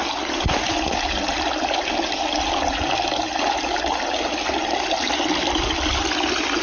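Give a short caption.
Steady trickle of water running into a carved stone spring-water basin.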